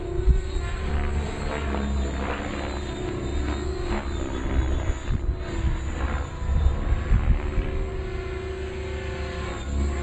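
Compass 6HV electric radio-controlled helicopter flying aerobatics: the rotor blades whirring and the motor whining, with the pitch of the sound swooping up and down as it manoeuvres, and a sharp blade swish near the end.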